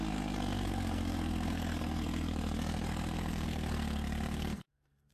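Eicher 485 tractor's three-cylinder diesel engine running steadily while pulling a trailer loaded with logs. The sound cuts off suddenly a little before the end.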